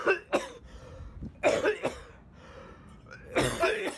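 A man coughing in fits: a quick cluster of coughs at the start, another about 1.5 s in, and a harder run near the end.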